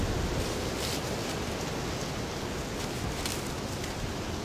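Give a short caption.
Wind buffeting the microphone with a heavy low rumble, over scattered sharp crackles and snaps from a small twig fire being fed.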